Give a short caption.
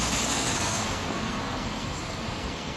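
Road traffic on a city street.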